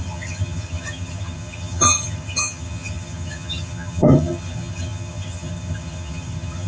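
Low, steady rumble of rain and passing road traffic, broken by a few close clinks and knocks: two sharp clinks about two seconds in, then a louder knock with a short ring a little past four seconds.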